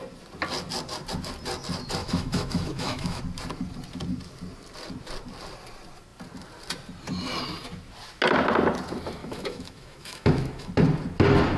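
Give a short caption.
A screwdriver scraping and rubbing against the rusted sheet metal of a Farmall Super M tractor radiator and its fan shroud, in an irregular run of scrapes and small clicks.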